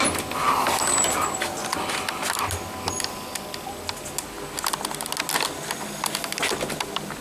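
Elevator cab doors finishing their close near the start, followed by scattered, irregular light clicks and ticks inside the padded cab.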